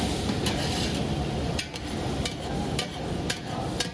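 Chopped capsicum and green chillies sizzling in a cooking pot, with a metal ladle knocking against the pot several times as they are stirred.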